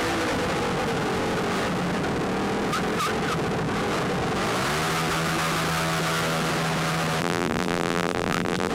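Many motorcycle engines running together in a group ride, heard loud and close from a moving motorcycle. About four and a half seconds in, one engine revs up, holds a steady note for about two and a half seconds, then drops back.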